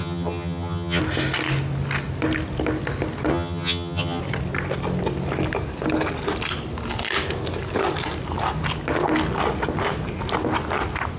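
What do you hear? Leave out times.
Close-miked chewing and biting of a person eating rice with fried long eggplant and omelette by hand, with frequent short crunchy clicks of mouth and food.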